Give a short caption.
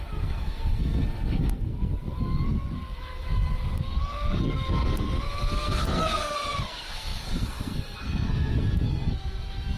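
Brushless electric motor of a TFL Pursuit radio-controlled racing boat on 6S power, whining loudly as the boat speeds across the water, its pitch rising and falling again and again with the throttle.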